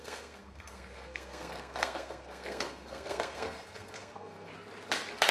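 A plastic bag of kerupuk crackers crinkling and rustling as it is torn open, in a string of short crackles with a louder burst about five seconds in.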